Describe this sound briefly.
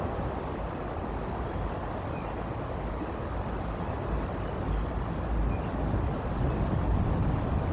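Strong wind gusting across an outdoor nest-cam microphone.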